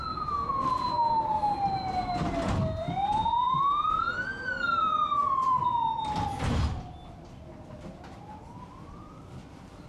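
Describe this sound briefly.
Emergency vehicle siren wailing.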